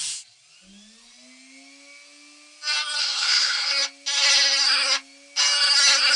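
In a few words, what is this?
rotary tool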